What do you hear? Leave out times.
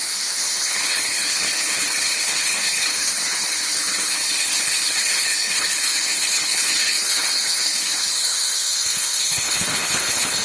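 Air plasma cutter torch cutting through a steel sheet: a steady, loud hiss of the arc and air jet, with a faint steady hum underneath.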